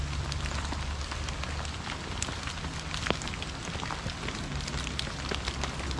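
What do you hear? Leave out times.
Steady rain pattering on leaves and on the camera.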